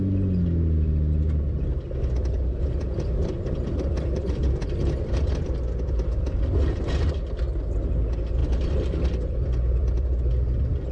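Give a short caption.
Vehicle engine running while driving a rough dirt trail, heard from inside the cab, with frequent knocks and rattles from the bumpy ground.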